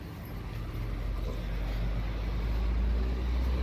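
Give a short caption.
A motor vehicle passing close by on a street.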